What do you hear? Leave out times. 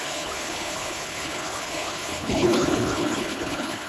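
Kohler Kingston 1.28-gallon wall-hung toilet flushing through a flushometer valve.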